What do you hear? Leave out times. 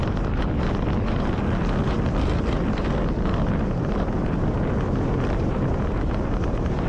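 Steady wind rush buffeting the microphone of a camera on a mountain bike ridden at race pace.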